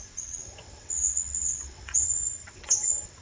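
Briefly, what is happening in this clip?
Hand tap being turned with a tap wrench to cut a thread in a lathe handle.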